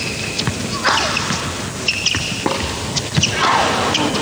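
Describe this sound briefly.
Tennis rally on an indoor court.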